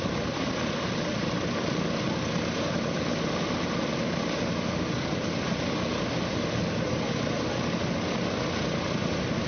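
B-17 Flying Fortress's Wright R-1820 Cyclone radial engines running steadily on the ground during the engine start-up sequence.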